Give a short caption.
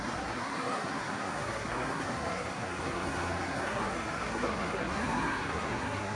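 Steady rumble of distant city traffic.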